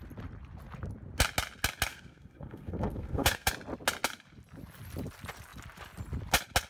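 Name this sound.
pistol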